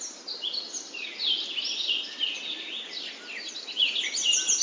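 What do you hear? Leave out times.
Several birds singing: a changing mix of short chirps and fast, high trills that swell and fade in waves, over a faint steady hiss.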